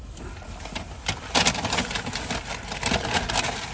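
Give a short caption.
Paper food bag rustling and crinkling as it is handled.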